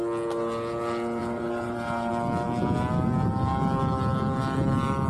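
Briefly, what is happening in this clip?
Radio-controlled aerobatic model airplane's engine and propeller.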